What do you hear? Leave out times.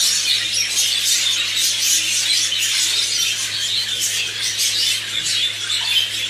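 Budgerigars chattering and warbling: a dense, continuous stream of quick chirps and squawks. A steady low hum runs underneath.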